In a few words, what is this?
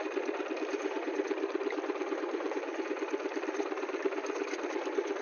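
boat engine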